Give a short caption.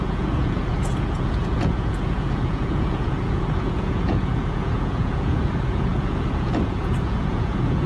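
Steady low engine rumble heard from inside a pickup truck's cab, from the idling truck and a wheel loader clearing snow close in front, with a few faint ticks scattered through it.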